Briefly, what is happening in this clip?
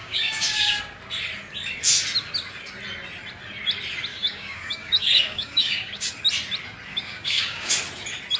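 A group of chicken chicks peeping.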